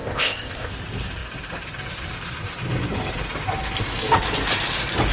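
Baguley-Drewry narrow-gauge diesel locomotive running as it draws a passenger train slowly in toward the platform. Its low rumble grows louder about halfway through as it nears.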